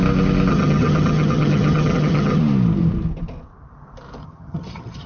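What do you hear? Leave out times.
Polaris 850 Khaos snowmobile's two-stroke twin starting up and idling.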